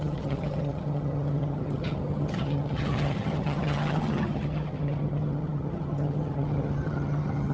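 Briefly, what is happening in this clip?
Hidromek hydraulic excavator's diesel engine running steadily under load, heard from the operator's cab, with the bucket scraping and digging through soil.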